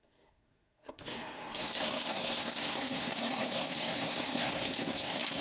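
Water gushing into a top-load washing machine's tub as it fills. It starts faintly about half a second in, then runs as a steady, loud rush.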